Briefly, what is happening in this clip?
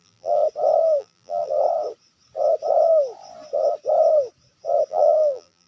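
Spotted dove (tekukur) cooing without pause.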